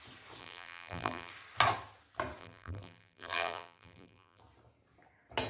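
A metal spoon stirring thick ground coconut masala into vegetables in a metal kadai, in about five separate scrapes and knocks against the pan.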